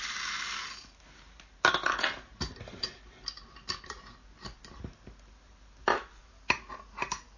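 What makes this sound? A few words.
popcorn cannon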